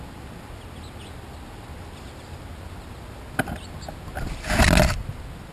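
Something knocking and brushing against the camera: a sharp click, then about a second later a brief loud rustling bump close to the microphone, as the camera's view is knocked down toward the seeds.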